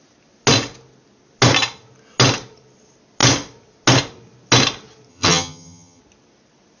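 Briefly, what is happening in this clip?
Mallet blows on a heavy steel bearing driver, knocking a ball bearing into a chainsaw crankcase (Stihl MS660 clone). A few scattered taps come first.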